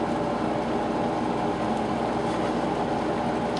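A steady fan-like hum with a hiss over it, as pasta and vegetables cook in a hot sauté pan; a spatula scrapes the pan once about three and a half seconds in.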